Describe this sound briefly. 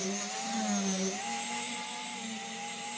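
Electric power tool working wood, its motor running steadily with the pitch sagging and recovering as the load changes.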